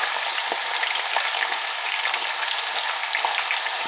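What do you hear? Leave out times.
Pieces of boiled pork sizzling and frying in hot vegetable oil with chopped onions as they are pushed from a plate into the pan, with a few knocks along the way.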